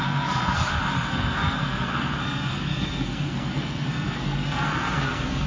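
Steady low machine hum in the background, with faint rustling and handling noises near the start and again about four and a half seconds in.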